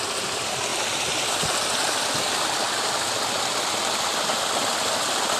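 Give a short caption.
Mountain valley stream flowing steadily, running full with a lot of water coming down.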